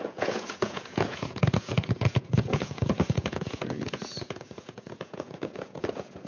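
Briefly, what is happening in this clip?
Close-miked rustling, scratching and crackling as a small white package is handled right by a sensitive microphone, an irregular run of dense crackles and clicks.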